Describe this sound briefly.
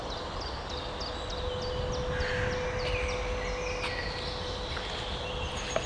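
Several songbirds singing in woodland, chirps and trills throughout, over a steady low rumble.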